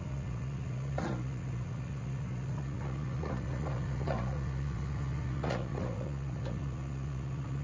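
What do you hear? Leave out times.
Caterpillar 305E mini excavator's diesel engine running steadily.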